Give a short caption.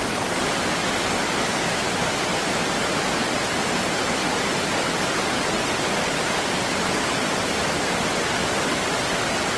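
Stream water pouring steadily over a low concrete weir, an even rushing sound with no breaks.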